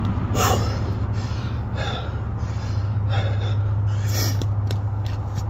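A man breathing hard from exercise: about four sharp, noisy breaths, roughly one every second or so, over a steady low hum.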